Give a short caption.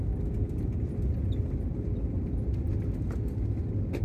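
Airbus A320-family airliner's landing rollout heard from inside the cabin.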